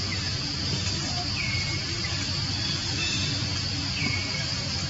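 Forest ambience: a steady high-pitched insect drone with a low rumble underneath, while a bird calls three times, each call a short note that falls and then holds.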